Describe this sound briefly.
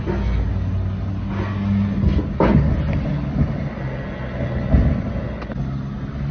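Electric trailer winch running in spells with a low, steady hum as it pulls a Jeep up onto a flatbed car trailer, heard from inside the Jeep's cabin.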